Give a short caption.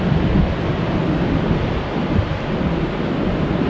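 Ocean surf breaking and washing over rocks in a steady wash of noise, with wind buffeting the microphone in a low, uneven rumble.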